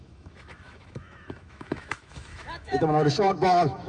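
A single sharp crack of a cricket bat striking the ball about two seconds in, followed by a man's loud, excited voice for about a second as the shot is played.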